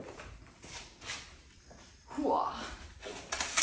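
Two heavy electric unicycles being wheeled by their trolley handles into place on a concrete floor: scattered scuffs and knocks, ending in a sharp clack shortly before the end.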